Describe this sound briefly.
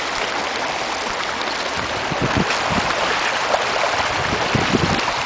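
Water rushing steadily along the textured granite channel of a ring-shaped fountain.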